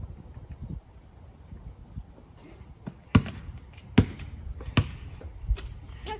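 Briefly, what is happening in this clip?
A basketball being dribbled on a paved driveway.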